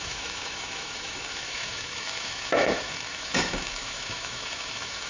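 Flank steak and bell peppers sizzling in a skillet, a steady frying hiss. About halfway through come two sharp knocks, under a second apart.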